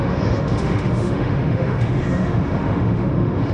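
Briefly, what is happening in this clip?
Steady road and engine noise inside a moving car's cabin at highway speed, a continuous low rumble, with voices talking over it at times.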